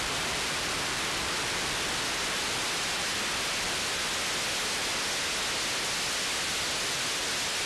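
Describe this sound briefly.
Loud, steady hiss of static, an even white-noise rush with no tones or changes in it.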